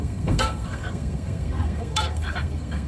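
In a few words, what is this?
dishes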